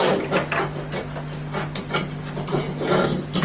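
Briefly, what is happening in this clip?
Metal tools and parts clinking and knocking on a metal workbench as they are handled and set down, in irregular short strikes, over a steady low hum.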